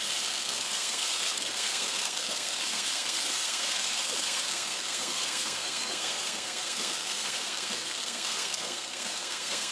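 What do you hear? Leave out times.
Extremely heavy rain beating on a car's roof and windshield, heard from inside the car: a loud, steady hiss.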